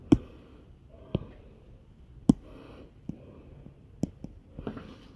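A stylus tapping on a tablet screen: about seven separate light clicks spread irregularly over a few seconds, each a single sharp tap, as labels are written and a pen colour is picked.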